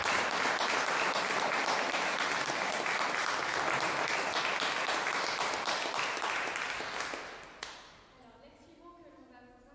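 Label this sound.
applause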